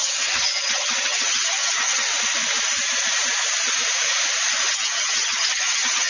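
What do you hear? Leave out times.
Compressed air hissing from a pneumatic robot's valves and tubing.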